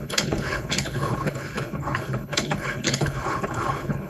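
Cricut Maker's stepper motors running as it draws with a pen, sliding the pen carriage and moving the mat back and forth. A low hum shifts in pitch as the motors change speed, with scattered small clicks.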